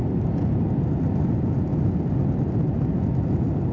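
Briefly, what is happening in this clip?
Steady cabin noise inside an Airbus A321 with CFM56 engines, in flight: an even, low rush of engines and airflow with a faint steady hum, unchanging throughout.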